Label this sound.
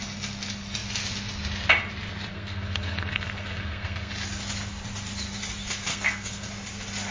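hydraulic press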